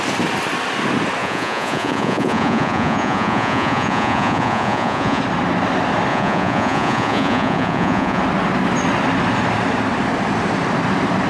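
Steady street traffic noise, with car engines and tyres and a brief louder swell about two and a half seconds in.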